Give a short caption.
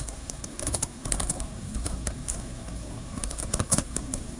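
Typing on a computer keyboard: clusters of quick key clicks with short pauses between them, over a low steady hum.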